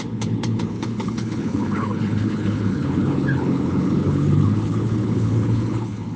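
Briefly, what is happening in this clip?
A motor engine runs steadily.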